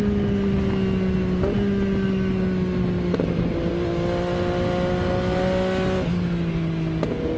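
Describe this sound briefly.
MV Agusta Dragster 800 RR's 800 cc three-cylinder engine through a Fresco Trio Corse exhaust with its dB-killer fitted, heard under way from the rider's seat.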